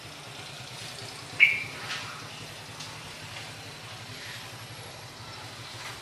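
A steady low mechanical hum with an even pulse, like a running engine. About a second in there is one short, sharp, high chirp from a bird.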